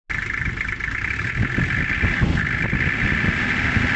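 Toyota 1HZ 4.2-litre inline-six diesel engine idling, a low running clatter with a steady high-pitched whine over it.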